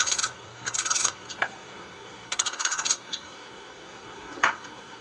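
Three short rasping scrapes of a metal hand tool working on pine timber, each about half a second long, then a few sharp single knocks of wood being handled near the end.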